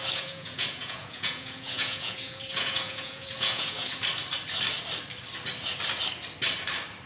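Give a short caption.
A sickle blade being sharpened by hand.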